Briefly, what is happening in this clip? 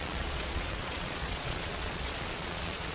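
Steady rain-like hiss from a background ambience track.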